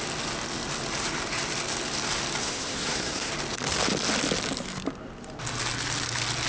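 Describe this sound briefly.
Kitchen handling sounds while a pizza is topped: knocks and clatter of a metal pizza pan, a spoon scraping tomato sauce across the dough, and plastic gloves crinkling over cheese, over a steady low hum.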